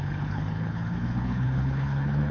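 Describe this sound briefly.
A car driving past.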